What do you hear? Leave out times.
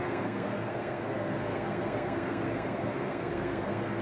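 Aluminium rod continuous casting and rolling line running: a loud, steady industrial drone with several constant hum tones and no breaks.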